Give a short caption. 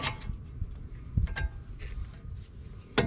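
Metal-on-metal tapping while the retaining pin is worked into a Brembo brake caliper: a few scattered clinks.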